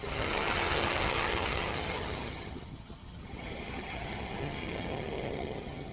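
A person breathing slowly and audibly close to the microphone while holding a yoga lunge with arms raised. There are two long breaths of about two and a half seconds each; the second is a little fainter.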